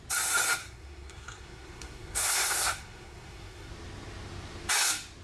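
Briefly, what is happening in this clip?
Compressed-air blow gun giving about ten short blasts of hissing air, blowing out motorcycle shock absorber parts to clean them.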